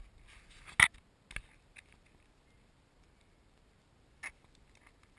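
Sparse close-up clicks and scuffs as a person shifts on a rocky ledge wearing a head-mounted action camera; the loudest is a sharp click about a second in, with smaller ones around one and a half, two and four and a half seconds.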